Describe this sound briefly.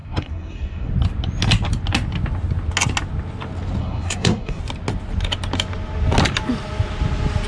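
A scatter of irregular sharp clicks, taps and knocks, about twenty of them, some with a dull thump beneath.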